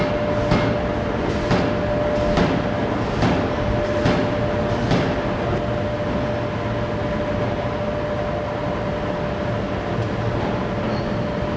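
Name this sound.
forging hammer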